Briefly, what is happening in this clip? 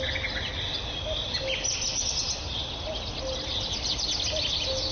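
Small birds chirping and singing, with quick high trills and short chirps coming and going throughout over a steady low background rumble.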